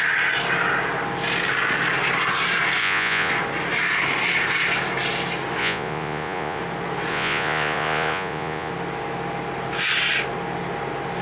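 Aerosol can of expanding spray foam hissing in several short bursts as foam is sprayed into the gap around a window air conditioner. Under it, the GE air conditioner runs with a steady hum.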